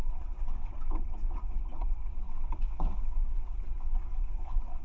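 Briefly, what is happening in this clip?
Fishing boat's engine idling with a steady deep hum.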